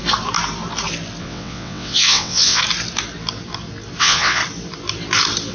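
Footsteps crunching on dry fallen leaves: short, crisp rustling crunches, several of them about a second apart.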